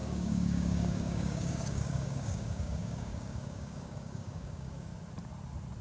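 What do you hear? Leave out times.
A motor vehicle passing by.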